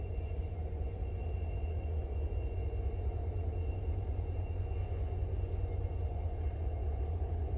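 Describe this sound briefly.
Freight trains passing close by: a double-stack container train's wheels rumbling over the rails, joined by Norfolk Southern diesel locomotives rolling in on the near track.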